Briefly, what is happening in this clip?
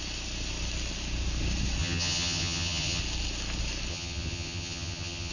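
Pork chops sizzling faintly on a small portable grill.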